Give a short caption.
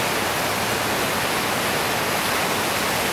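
Steady rushing of a whitewater rapid on the Chattooga River, water pouring over ledges and rocks.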